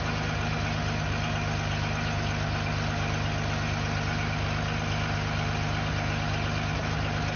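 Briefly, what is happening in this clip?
1971 Porsche 911S's 2.2-litre air-cooled flat-six with mechanical fuel injection, revved in about five blips that each rise and fall in pitch.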